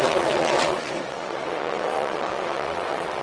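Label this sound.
race car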